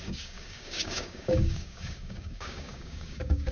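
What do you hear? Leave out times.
Lengths of log thrown out of a dugout doorway, landing with wooden thuds three separate times. In between, a stretch of rustling with repeated wooden knocks as logs are shifted about inside.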